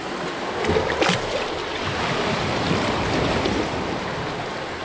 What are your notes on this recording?
The recording was performed while I was on the water.